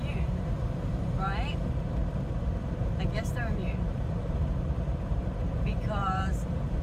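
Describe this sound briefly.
Steady low rumble of a car driving, heard from inside the cabin, with a voice speaking in short snatches over it.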